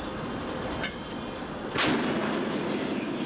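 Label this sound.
naval gun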